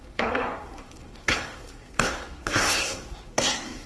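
Spatula stirring and scraping thick, cooked grated-carrot halwa in a pan. There are five separate strokes, each starting sharply and trailing off, as cardamom powder is mixed in with the heat off.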